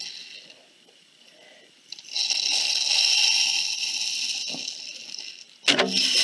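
Dry rice grains pouring into and running down a cardboard paper-towel-tube rain stick lined with aluminium foil spirals: a steady, rain-like hiss that starts about two seconds in and lasts about three and a half seconds.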